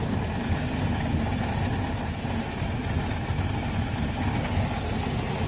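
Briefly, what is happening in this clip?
Tractor-driven mini combine harvester running steadily under load, its engine and threshing machinery making a continuous dense mechanical noise.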